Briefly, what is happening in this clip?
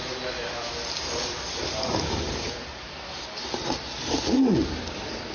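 A large cardboard television box being opened and its packing handled.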